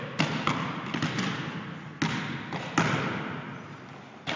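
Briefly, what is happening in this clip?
Basketball being dribbled on a hard court: a run of sharp, irregularly spaced bounces, some in quick succession, each with a short echo after it.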